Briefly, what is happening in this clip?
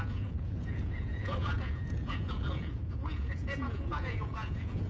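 Voices talking over a loud, steady low rumble.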